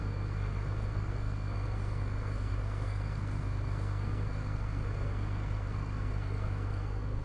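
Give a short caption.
Tractor engine idling steadily, heard from inside the cab.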